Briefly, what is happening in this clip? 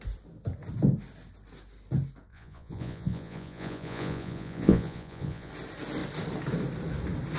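Cardboard shipping box being handled and its flaps opened, with several dull thumps and scrapes.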